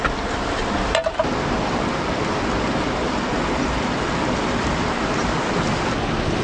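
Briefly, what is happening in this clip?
River water rushing steadily over rocks.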